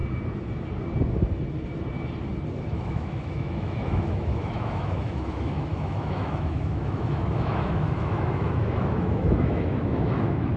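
Turbofan jet engines of a J-AIR regional airliner rolling along the runway: a steady dense roar with a faint high whine on top, growing somewhat louder over the last few seconds.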